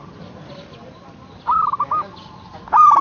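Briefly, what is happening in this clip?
Zebra dove (perkutut) cooing.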